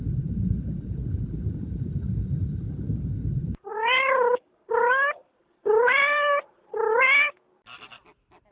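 A low, steady rumble of aquarium water for about four seconds. Then a domestic cat meows four times, each meow rising and falling in pitch.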